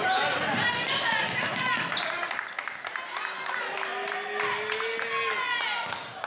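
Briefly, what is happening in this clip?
Basketball game sounds in a gym: a ball bouncing on the hardwood floor under indistinct shouts and voices from players and spectators, echoing in the large hall.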